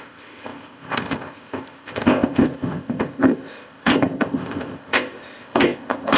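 Irregular metallic clanks and knocks, about a dozen over several seconds, as a socket, extension bar and bolt are handled against a steel chequer-plate deck and panel while a bolt is fitted by hand. Each knock is sharp, with a short ringing tail.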